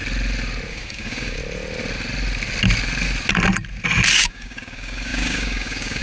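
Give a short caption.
Enduro dirt bike engine running at low trail speed, its note rising and falling. Frequent sharp knocks, clatter and scrapes come through as brush and rough ground hit the bike.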